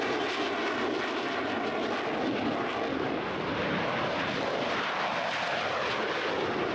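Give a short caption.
Two F/A-18 Super Hornets' twin jet engines running at takeoff power as the jets take off one after another.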